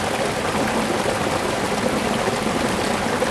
Park Springs Park, Bentonville, Arkansas, USA - Park Springs Park Spring
Park Springs Park spring
23 April 2022, ~14:00